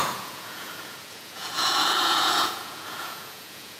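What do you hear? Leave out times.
A person's slow, deep breathing.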